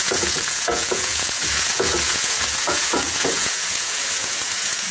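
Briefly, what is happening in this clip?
Sliced onions sizzling in hot coconut oil in a non-stick frying pan.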